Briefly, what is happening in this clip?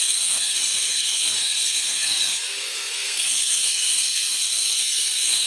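Electric angle grinder running with its disc biting into the edge of a flat steel blade: a loud, steady high-pitched grinding.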